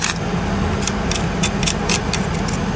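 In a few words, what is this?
metal scraping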